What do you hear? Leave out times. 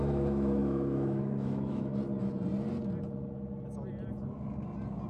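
Drag cars' engines, a supercharged Dodge Challenger and an LS-swapped Pontiac Trans Am.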